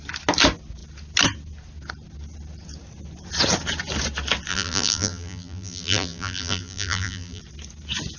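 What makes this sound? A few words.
slime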